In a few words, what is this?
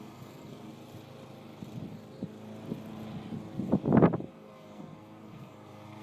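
electric motor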